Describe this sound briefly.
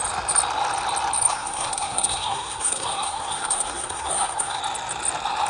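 Toy steam train set running on its plastic track: a steady small-motor whir with a fast run of light clicks from the wheels and gearing.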